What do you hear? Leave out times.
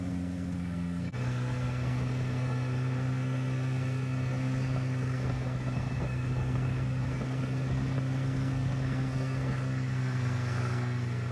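Snowmobile engines running steadily at cruising speed.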